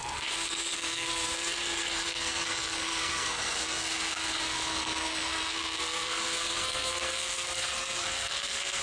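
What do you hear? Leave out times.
Small electric motor of a ProBoat BlackJack 9-inch RC catamaran whining at high speed with the hiss of water off the hull.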